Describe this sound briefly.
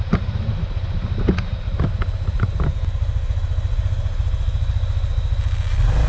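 Honda ADV 150 scooter's single-cylinder engine running and pulling away.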